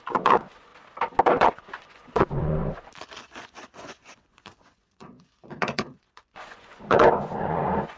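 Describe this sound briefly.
Irregular sharp tool strikes fixing a sheet of reflective foil insulation, with crinkling and rustling of the foil in between.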